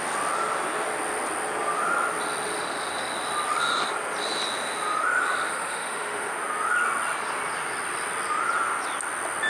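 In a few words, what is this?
bird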